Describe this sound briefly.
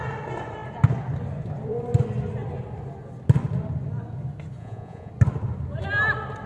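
A volleyball being struck and bouncing on an indoor court floor in a large gym hall, with repeated sharp hits.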